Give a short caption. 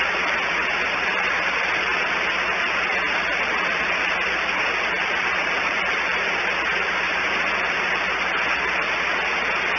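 Steady, even hiss with a faint low hum under it, from the outdoor nest camera's microphone, unchanging throughout.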